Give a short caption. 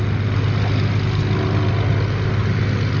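XtremeAir XA-41 aerobatic plane's piston engine and propeller running steadily at low power on the ground.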